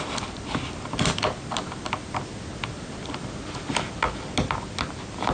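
Irregular plastic clicks of a 4x4x4 Rubik's cube as its layers are turned by hand: a quick cluster about a second in, then scattered single clicks in the second half.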